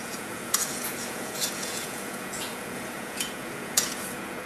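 Metal kitchen tongs clicking and tapping against a frying pan about six times as pieces of fried bread are turned and lifted, over a steady frying sizzle.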